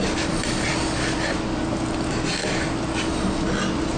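Knife cutting through a smoked beef short rib on a cutting board: a few short taps and slicing sounds, over a faint steady hum.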